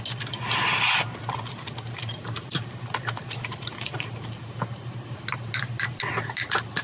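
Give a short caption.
Close-miked eating of malatang noodles and meat: steady chewing with many small wet clicks, with about six louder short bursts at irregular spacing.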